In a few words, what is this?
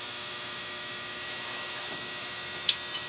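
avionics panel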